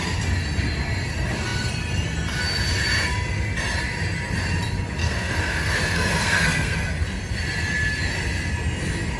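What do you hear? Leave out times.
Loaded coal hopper cars of a freight train rolling past.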